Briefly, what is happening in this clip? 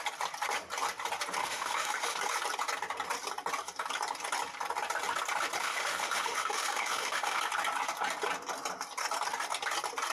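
Eggs and sugar being beaten by hand with a whisk in a glass bowl: a fast, continuous run of clicks and swishes as the whisk strikes the glass and churns the mixture.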